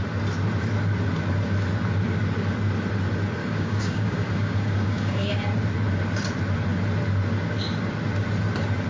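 A steady low mechanical hum runs without a break, with a few light clinks of a utensil against the pot now and then.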